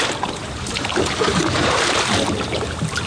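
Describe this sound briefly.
Water lapping and slapping against the hull of a jet ski moored beside a boat's swim platform, with scattered knocks and rustles of drink cans and grocery bags being handled.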